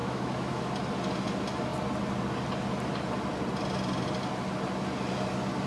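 Steady low drone of marine diesel engines, with several even low tones under a haze of noise and no change in level.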